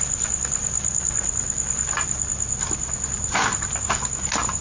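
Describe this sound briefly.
An insect's steady, high-pitched, rapidly pulsing trill, typical of a cricket at night.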